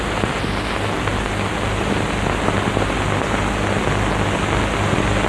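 Steady hiss with a low, pulsing hum and scattered faint crackles: the background noise of an old film soundtrack.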